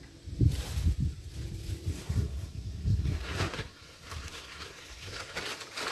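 Footsteps crunching on a sandy dirt path, with an uneven low rumble of wind on the microphone.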